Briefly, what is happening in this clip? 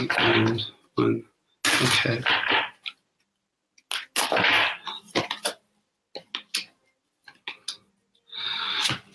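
A tarot deck being shuffled by hand before cards are drawn.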